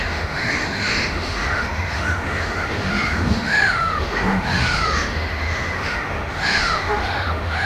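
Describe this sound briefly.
Many birds calling at once: a dense, continuous chorus of short harsh calls overlapping throughout, over a low steady hum.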